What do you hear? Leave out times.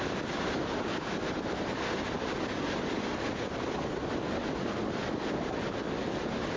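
Steady tyre and wind noise of a car driving on a highway bridge approach.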